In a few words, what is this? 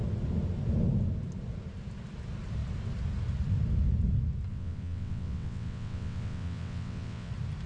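thunder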